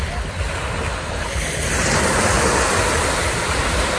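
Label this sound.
ocean waves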